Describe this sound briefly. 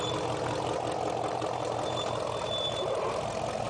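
GMC pickup truck's engine running steadily at low revs as the truck crawls slowly over a muddy, rutted trail.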